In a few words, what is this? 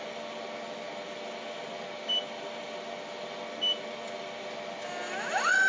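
CNC lathe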